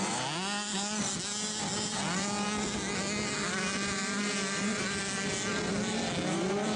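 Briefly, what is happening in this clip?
Several 65cc two-stroke motocross bikes racing together, their engines revving up and dropping back over and over, with the pitches overlapping.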